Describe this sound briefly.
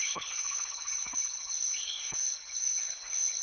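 Steady high-pitched chorus of insects.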